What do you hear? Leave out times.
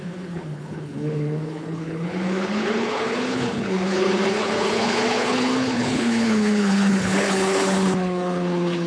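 Peugeot 106 N1600 race car's four-cylinder engine driven hard through a slalom. It revs up, drops back and revs up again over and over as the driver accelerates, shifts and brakes through the turns.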